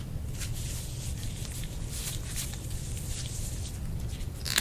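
Soft, irregular rustling and friction of hands moving over skin and clothing on a treatment table, over a low steady hum; a single sharper rustle comes near the end.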